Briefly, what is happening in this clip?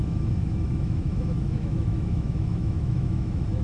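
Steady in-flight cabin noise of a Boeing 777-300ER: a low, even rumble of engines and airflow, with a few faint steady whines in the first part.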